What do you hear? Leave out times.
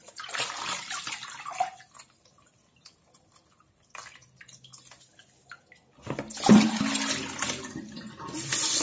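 Hands swishing and splashing a bunch of parsley in a plastic basin of water in a stainless steel sink, in irregular sloshes.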